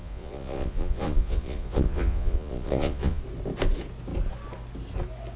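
Pumpkin being carved with small knives: irregular light ticks and scrapes as blades cut and pick at the skin and flesh, several a second in places.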